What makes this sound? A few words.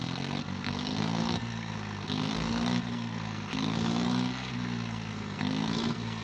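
tractor engine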